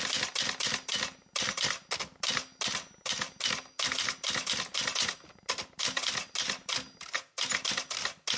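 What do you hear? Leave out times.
Typewriter typing: rapid runs of sharp key clicks in bunches with short pauses between them, over a faint steady hum.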